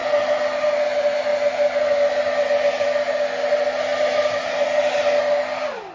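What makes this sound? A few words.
hair dryer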